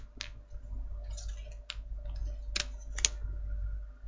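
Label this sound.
tape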